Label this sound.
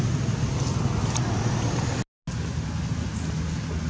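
background noise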